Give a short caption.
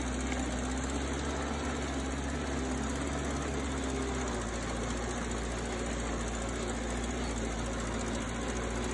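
Bulldozer's heavy diesel engine running steadily.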